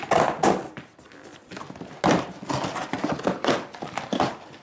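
Cardboard boxes being cut with a knife and handled: a series of irregular rough scraping, crinkling strokes, the loudest in the first second and again a little after two seconds in.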